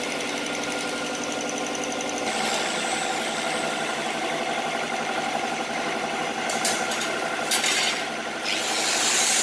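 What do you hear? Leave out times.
Steady hum of workshop machinery running, with a few sharp clicks and stretches of hiss.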